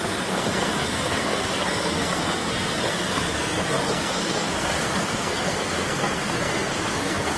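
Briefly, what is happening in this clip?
Mountain creek water rushing steadily over boulders and down a small rocky cascade.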